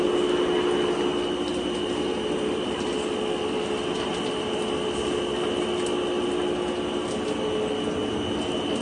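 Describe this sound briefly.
XK610 two-roll rubber mill running with rubber compound banded on its rolls: a steady mechanical hum with a constant high whine, and a few faint ticks.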